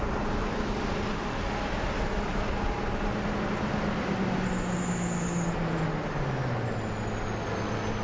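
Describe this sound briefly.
John Deere combine harvester engine running with the bay open.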